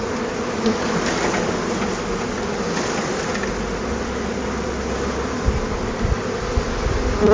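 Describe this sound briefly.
A mass of honey bees buzzing steadily as a package colony is brushed into a hive body. Several times single bees buzz louder close by, some dropping in pitch as they pass.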